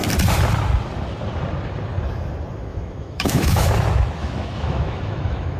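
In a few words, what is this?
fireworks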